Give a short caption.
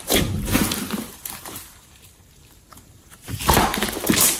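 Hands stretching, pressing and poking a thick clay-mixed slime, which gives sticky crackling and popping sounds in four runs with short silent breaks between them.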